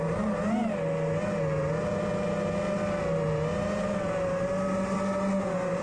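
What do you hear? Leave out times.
Turbojet of a large radio-controlled model jet (about 18 kg thrust) running.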